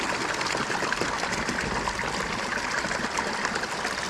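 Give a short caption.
Water streaming and splashing steadily into an open pool filter tank, fed by the pool pump running at low speed to fill the tank before the lid goes on.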